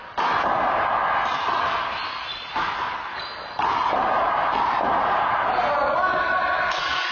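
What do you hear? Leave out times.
Voices echoing in a large hall.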